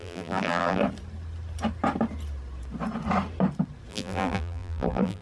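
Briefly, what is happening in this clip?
Glass perfume bottles being picked up, slid and set down on a dresser top: a string of irregular sharp knocks and clinks, about a dozen, with some rubbing and scraping between them.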